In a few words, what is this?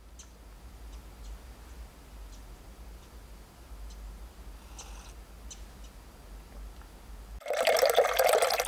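camp stove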